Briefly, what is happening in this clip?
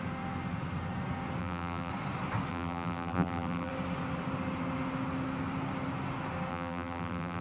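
Hyundai crawler excavator's diesel engine running steadily while it digs and scrapes soil with its bucket.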